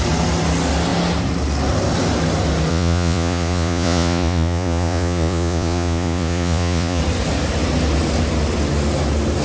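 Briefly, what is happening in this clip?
Monster truck engines running loud, with the pitch rising and falling as they rev.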